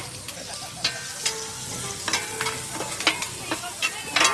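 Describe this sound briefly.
Shrimp sizzling in oil on a large flat street-food pan, while two metal spatulas scrape and clink against the pan surface.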